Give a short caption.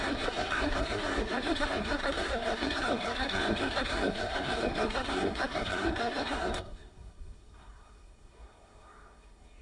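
Mazda Miata kart engine cranking on its starter, sputtering with occasional heavy firing pulses as it tries to catch.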